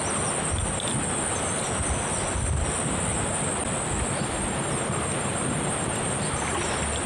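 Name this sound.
insects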